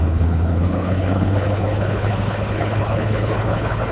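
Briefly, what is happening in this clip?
Heavy diesel engines of dump trucks and a bulldozer running steadily.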